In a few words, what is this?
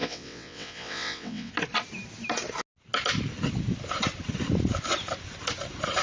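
knife chopping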